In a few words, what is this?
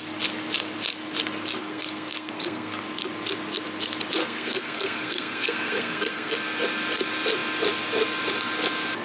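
fish scaler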